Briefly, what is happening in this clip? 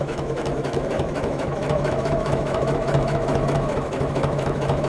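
Juki sewing machine running at a steady speed, stitching down underwire channeling: a fast, even stitch rhythm over a steady motor hum.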